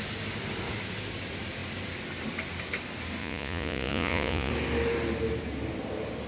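Road traffic: a motor vehicle passing on the road, its low engine rumble growing louder and then fading, loudest about four to five seconds in.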